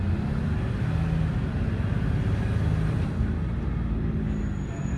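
Engine of a Dennis Eagle refuse truck running while it drives, heard from inside the cab, its pitch shifting up and down. A faint high whine comes in near the end.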